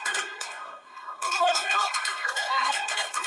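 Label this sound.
cowbell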